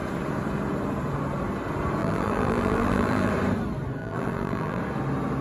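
Large Caterpillar forklift's engine running steadily as the machine drives and turns, easing off slightly about three and a half seconds in.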